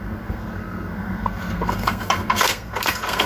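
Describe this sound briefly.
Irregular clicks and clacks of an electric rotisserie oven's trays and fittings being handled, with a faint steady low hum beneath.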